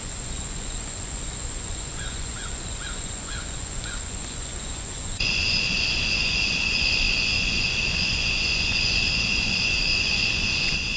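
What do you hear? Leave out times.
Night insects, cricket-like, trilling steadily in a high-pitched chorus over a low steady rumble.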